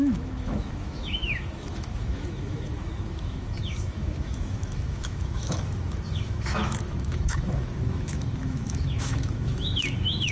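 Fibrous plant stalk being peeled and bitten, making a few scattered soft cracks and snaps, with several short high chirps that fall in pitch, the last two close together near the end.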